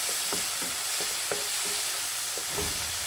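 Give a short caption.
Garlic, curry leaves and mustard seeds frying in hot oil in a nonstick pan, with a wooden spatula clicking against the pan as it stirs. After a short break.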